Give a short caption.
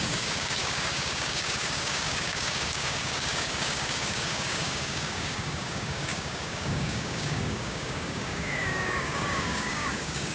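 A person splashing through muddy floodwater, under a loud, steady rushing noise that lasts throughout.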